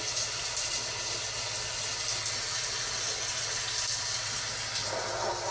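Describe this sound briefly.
Steady rain, an even hiss with faint ticks.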